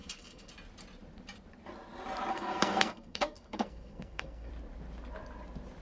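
Light clicks and a soft metal scrape from handling a portable pellet pizza oven, its burner tray and sliding vent lever, with a low steady hum setting in a little past the middle.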